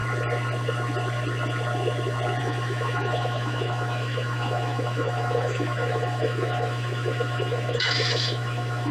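Rotary phase converter's idler motor and transformer running with a steady low mains hum while their supply is turned down through a variac toward 208 volts. A brief rustle comes near the end.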